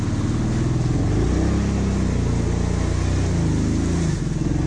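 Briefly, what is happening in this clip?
Kawasaki KVF 750 Brute Force ATV's V-twin engine running under load, its pitch rising and falling continually as the throttle is worked over rough trail.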